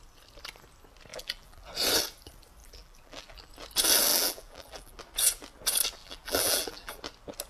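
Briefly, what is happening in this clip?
Close-miked eating of instant ramen noodles.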